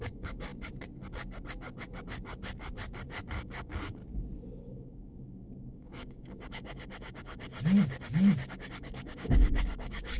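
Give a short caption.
Small needle file scraping the cut end of a brass bangle, deburring its edges.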